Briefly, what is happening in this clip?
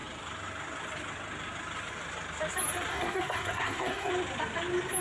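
Steady outdoor background noise, possibly traffic.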